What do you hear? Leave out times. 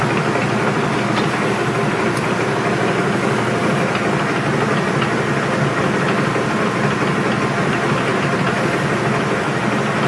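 Birmingham YCL22120 22-by-120-inch heavy-duty engine lathe running under power: a steady mechanical hum and whir that holds even throughout.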